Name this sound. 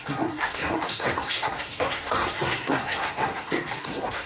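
water splashing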